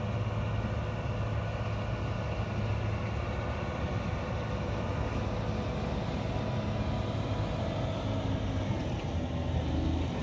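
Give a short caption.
Caterpillar motor grader's diesel engine running steadily under load as it blades dirt, with a steady low hum.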